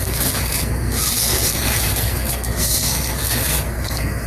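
A pot of soup at the boil on the stove, hissing and bubbling softly, with a light patter as dry soup pasta is poured in.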